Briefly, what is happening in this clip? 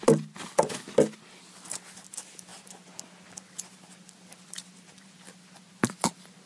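Handling noise close to the microphone.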